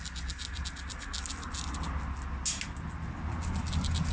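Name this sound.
squirrel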